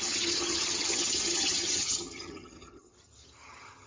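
Tap water running into a sink, stopping about two seconds in and tapering off over the next second.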